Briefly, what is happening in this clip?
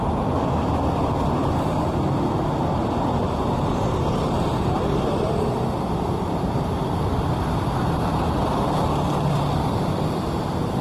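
City street traffic.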